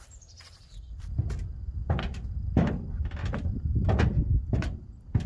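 Footsteps in boots on a hollow, ridged dock gangway, a knock with each step at a walking pace of about three every two seconds, beginning about half a second in.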